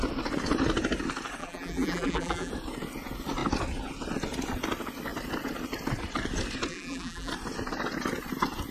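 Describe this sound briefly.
Electric mountain bike ridden down a rough enduro trail: a continuous rumble of wind on the camera microphone with tyre noise and rattling over the trail surface.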